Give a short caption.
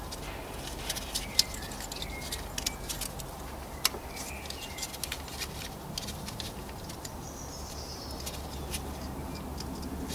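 Scattered sharp clicks and light plastic taps as a gloved hand handles the camshaft adjuster magnet's wiring plug and pushes it back into its socket.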